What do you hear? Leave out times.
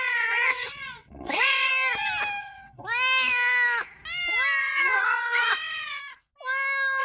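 Cats and kittens meowing, about a dozen loud, drawn-out meows one after another with short breaks between them.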